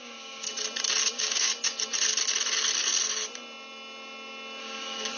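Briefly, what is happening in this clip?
Air carbon arc gouging on steel: the arc crackles and pops under a loud blast of compressed air.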